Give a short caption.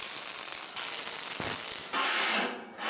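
Steel fabrication sounds.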